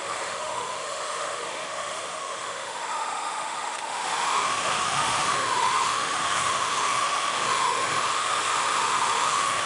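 Handheld hair dryer blowing steadily into a copper sink basin to warm it and clear out steel wool particles. About three and a half seconds in it gets louder, and its whine wavers as it is swept around.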